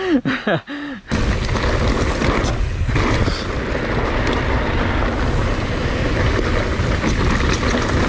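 Steady rush of wind buffeting the camera microphone, with low rumble and rattle from a mountain bike riding over a dirt trail. It starts abruptly about a second in, cutting off a man's voice.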